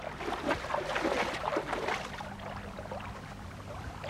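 Footsteps splashing and sloshing through ankle-deep water: a run of irregular splashes that thins out after about two and a half seconds.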